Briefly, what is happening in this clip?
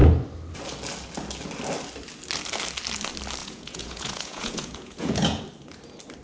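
Packaging being handled.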